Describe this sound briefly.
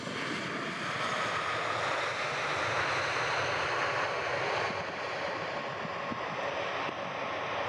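Boeing 767 airliner's twin jet engines during the landing roll just after touchdown.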